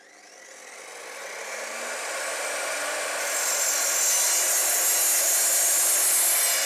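Evolution R255SMS mitre saw's motor spinning up with a rising whine. From about three seconds in, its blade cuts through a piece of oak with a loud, steady, high-pitched sawing noise. The cut ends just before the end.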